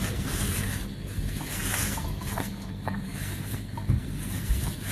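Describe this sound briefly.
Cotton straining cloth rustling and crinkling in irregular bursts as it is handled and peeled off a block of freshly pressed white cheese, over a steady low hum.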